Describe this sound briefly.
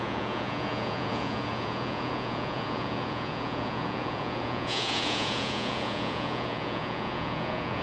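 Class 334 Juniper electric multiple unit running slowly along the platform as a steady rumble.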